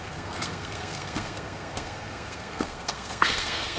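A few sparse soft knocks and steps over a low steady hum. Near the end comes a burst of rustling and scuffling clothing as one man grapples another from behind.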